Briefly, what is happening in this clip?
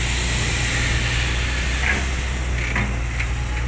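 The diesel engine of a Hyundai 220LC-9S hydraulic excavator runs steadily under load as it digs and swings dirt into a dump truck.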